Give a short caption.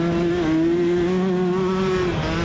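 Dirt bike engine revving up and down without pause.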